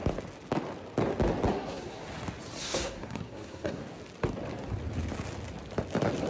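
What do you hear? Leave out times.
Fireworks and firecrackers going off in the street: a near-constant crackle of small bangs with several louder booms.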